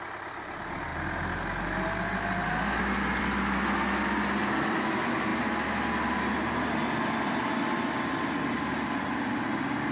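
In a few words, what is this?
backhoe loader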